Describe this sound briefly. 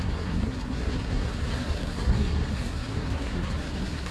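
Steady noise inside the cabin of a moving Chevrolet Spark: rain on the roof and glass over the low rumble of the car running along the road.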